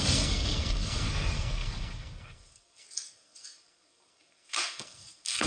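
A balloon pricked with a pin bursts with a sharp bang, followed by a deep rumbling boom that dies away over about three seconds. Two more sharp hits come near the end.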